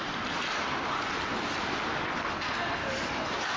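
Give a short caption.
Ice hockey game play: skate blades scraping the ice as a steady hiss, with voices calling out over it.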